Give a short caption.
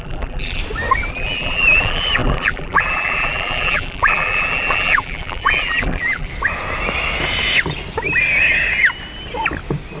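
White-tailed eagle chicks giving high, thin begging calls while being fed.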